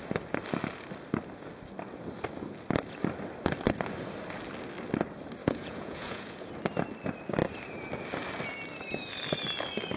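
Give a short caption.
New Year's fireworks going off all around: a steady scatter of bangs, some loud and close, some distant, with short bursts of hissing crackle.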